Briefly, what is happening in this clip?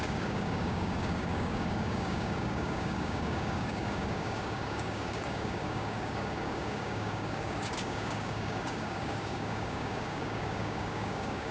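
Inside the cabin of a moving 2002 MCI D4000 coach: its Detroit Diesel Series 60 diesel engine running steadily under road noise, with scattered light rattles and clicks from the interior.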